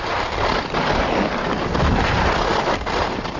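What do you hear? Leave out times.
Skis sliding and scraping over packed, groomed snow, with wind buffeting the microphone.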